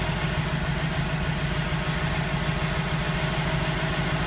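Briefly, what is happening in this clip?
A steady, unchanging low mechanical hum, like a motor or machine running, with no knocks or other events.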